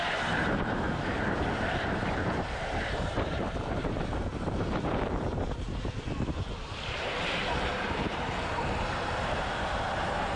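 Wind rushing over the camera's microphone and road rumble while riding a Sur-Ron X electric dirt bike along a paved street, with a faint wavering whine in the second half.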